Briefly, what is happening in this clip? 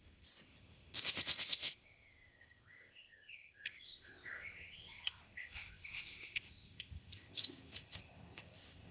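Velvet-fronted nuthatch calling.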